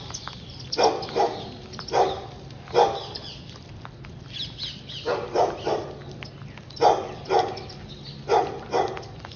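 A dog barking over and over: over a dozen short barks, some single and some in quick pairs and threes.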